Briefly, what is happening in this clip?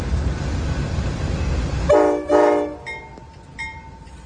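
Amtrak GE Genesis P42DC diesel locomotive standing at a station.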